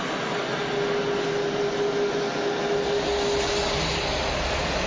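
Aircraft noise on an airport apron: a steady rush with a constant whine in it, and a deeper rumble that comes up about three seconds in.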